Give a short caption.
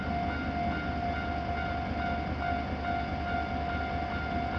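Japanese railway crossing warning bells ringing in a steady, quick pulse.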